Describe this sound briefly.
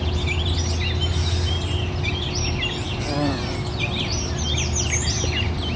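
Several songbirds singing and chirping at once, a dense run of quick high notes and trills, over a faint steady low hum.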